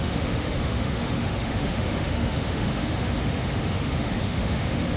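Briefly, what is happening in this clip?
Steady rush of falling and flowing water from a waterfall and a fast, rocky mountain stream, cut together from several takes.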